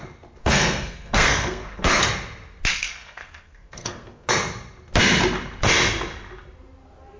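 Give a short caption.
Repeated sharp metallic knocks with a short ringing tail, from the chrome five-star base of an upturned office chair being jerked and struck to work it loose from the gas-lift cylinder.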